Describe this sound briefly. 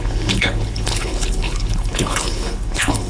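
Close-miked eating: fingers squishing and working rice into curry gravy, with wet clicks and chewing sounds scattered throughout.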